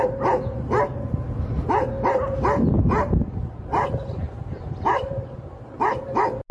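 Labrador retriever barking: a loud, irregular series of about fifteen short, sharp barks, some coming in quick runs of two or three.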